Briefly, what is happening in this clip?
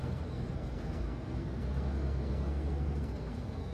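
A New Flyer XDE40 diesel-electric hybrid city bus under way, heard from inside.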